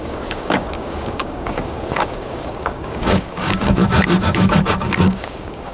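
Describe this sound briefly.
Folding hand saw cutting into a small pine log.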